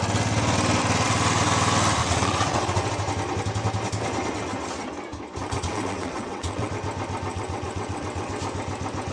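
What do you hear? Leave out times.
Royal Enfield Bullet single-cylinder engine running, heard up close at its aftermarket 'Punjabi' silencer.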